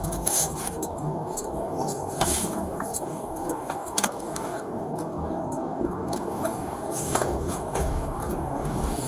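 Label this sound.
clothing and gear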